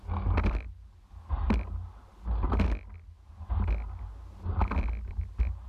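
Rowing eight under way: sharp clunks of oars turning in the oarlocks and the rigger taking the load, about once half a second in time with the strokes, over a rush of water and a low rumble.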